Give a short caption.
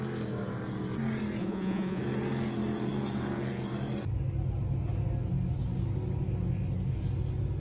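Race car engines running, their low steady sound changing abruptly several times.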